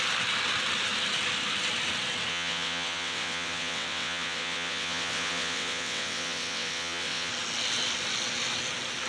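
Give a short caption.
Model train running on sectional track: a steady whir from the locomotive and the rolling rattle of a long string of coal hopper cars.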